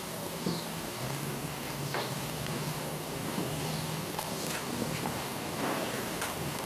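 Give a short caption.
Birds calling in the background.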